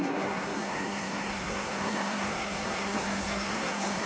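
Electric stand mixer running at a steady speed with an even motor hum, beating sponge cake batter of flour, butter, sugar, eggs and milk.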